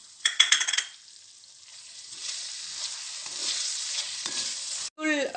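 A perforated spatula scrapes and stirs onions, tomato and chilli powder in a metal kadai, with several sharp scraping strokes about half a second in. The oil's frying sizzle builds from about two seconds in.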